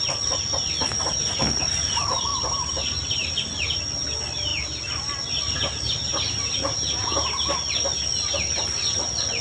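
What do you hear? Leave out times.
Outdoor birdsong: many small birds chirping rapidly and without pause.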